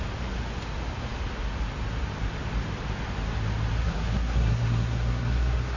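Steady rain with a low, continuous rumble of thunder that swells about three and a half seconds in.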